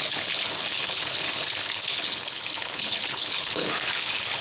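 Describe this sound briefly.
Tofu sizzling in hot oil in a wok, a steady crackling hiss, with a few short knocks of a metal spatula against the wok as the pieces are lifted out.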